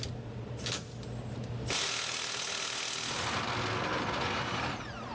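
Impact wrench hammering a frame bolt loose: a short burst about half a second in, then a run of about three seconds, and a few sharp clicks near the end.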